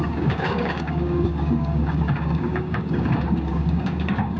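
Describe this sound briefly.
Hitachi hydraulic excavator's diesel engine running steadily under load, with scattered knocks and clatter as soil is dropped into a dump truck bed.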